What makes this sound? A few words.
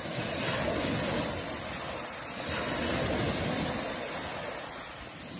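ocean waves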